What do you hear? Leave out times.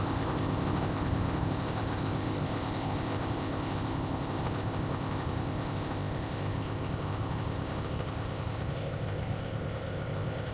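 Cessna 172's piston engine and propeller droning steadily in cruise flight, heard from inside the cabin.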